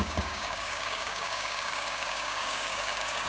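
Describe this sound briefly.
Chicken leg pieces sizzling in oil in a nonstick pot as they are stirred with a wooden spatula.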